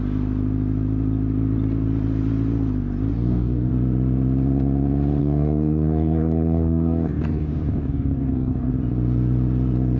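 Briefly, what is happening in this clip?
Suzuki GSX-S1000's inline-four engine running under way.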